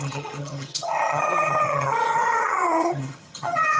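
Six-month-old baby vocalizing: one long, high-pitched drawn-out call of about two seconds that falls in pitch at its end, with a shorter call starting near the end.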